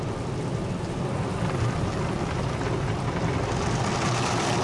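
Automatic car wash's spinning cloth top brush coming over the windshield, heard from inside the car: a steady rush of water and spray over a low hum, growing louder and harsher about three and a half seconds in as the brush strips sweep across the glass.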